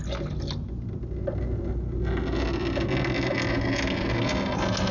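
Old engine coolant poured from a plastic bucket into a funnel lined with a coffee filter, then trickling and pattering through the filter into a plastic jug. A single knock comes near the end.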